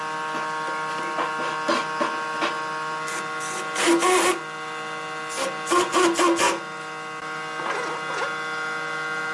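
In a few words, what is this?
cordless drill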